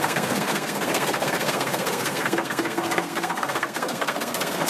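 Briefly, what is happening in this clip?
Powerscreen Warrior 1800 mobile screener running under load as it screens topsoil. The diesel power unit and the vibrating screen make a loud, steady mechanical noise, with a dense rattle of soil clods and stones shaking over the screen mesh and riding the conveyors.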